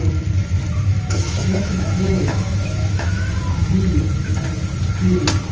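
Sliced onions sizzling in hot soybean oil in a karahi, the frying hiss growing louder about a second in. A single sharp click comes near the end.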